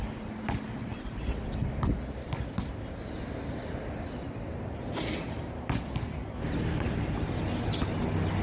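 Basketball bouncing on a hard outdoor court: about six sharp, unevenly spaced thuds. A steady low rumble rises near the end.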